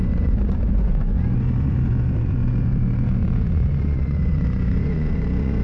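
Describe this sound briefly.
Motorcycle engine running steadily while riding, with a faint whine that climbs and drops back several times as the speed changes.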